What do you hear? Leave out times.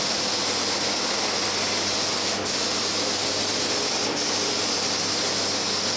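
Gravity-feed compressed-air spray gun hissing as it lays etching primer onto bare sandblasted steel in long passes.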